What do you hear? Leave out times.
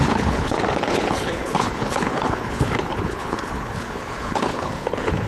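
Frontenis rally: a small rubber ball cracking sharply off strung rackets, the concrete front wall and the floor, about ten irregularly spaced hits, with players' footsteps on the court.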